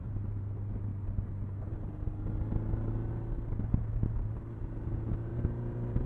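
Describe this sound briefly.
Suzuki GS inline-four motorcycle engine heard from on board while riding.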